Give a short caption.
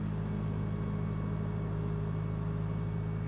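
A tow truck's engine idling steadily.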